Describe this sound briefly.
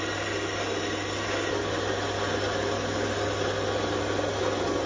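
Sieg C3 mini metal lathe running steadily, turning a 1020 steel stud.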